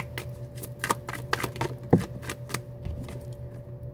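A tarot deck being shuffled by hand: a quick, irregular run of light card clicks and slaps as the cards fall from hand to hand.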